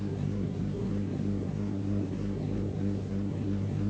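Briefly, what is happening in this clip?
A steady low hum with many evenly spaced overtones that does not change at all, with a faint hiss above it.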